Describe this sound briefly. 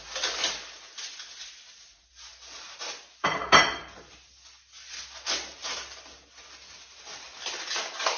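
Kitchen handling noises: scattered rustles, knocks and clinks while a pack of frozen minced meat is handled and unwrapped at the counter.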